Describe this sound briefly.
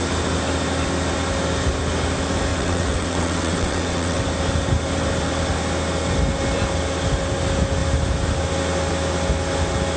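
Boat travel lift's engine and hydraulic drive running with a steady hum as it lowers a sailboat in its slings.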